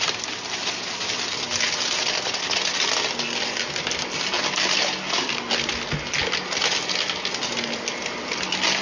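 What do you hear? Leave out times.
Shark vacuum with its brushroll head running over debris-strewn carpet.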